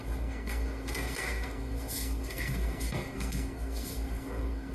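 A handful of short, light knocks and clunks as kitchenware is set down and moved on a glass-top electric cooktop: a frying pan, a plastic colander and an oil bottle. A steady low hum runs underneath.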